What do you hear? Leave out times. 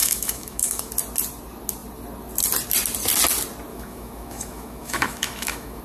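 Plastic packaging and paper crinkling and rustling in irregular bursts, with light clicks and knocks as small robot-kit parts are handled in a clear plastic storage box.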